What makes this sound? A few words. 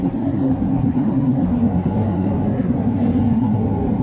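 engine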